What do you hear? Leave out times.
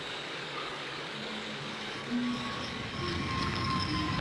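The de Havilland Ghost turbojets of a de Havilland Comet 1 airliner running on the ground while warming up for take-off: a steady jet roar that grows louder.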